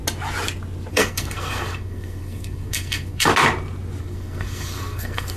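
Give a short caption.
Cardboard card boxes and their wrapping handled and torn open by gloved hands: a few sharp crackles.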